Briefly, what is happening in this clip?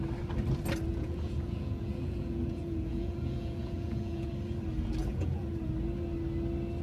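Cat 312E excavator's diesel engine running steadily under load, with a steady whining tone over its low rumble.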